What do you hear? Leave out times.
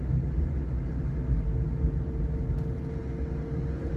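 A car driving at a steady speed, heard from inside the cabin: a continuous rumble of engine and tyres on the road, with a faint hum that drifts slightly in pitch as the speed changes.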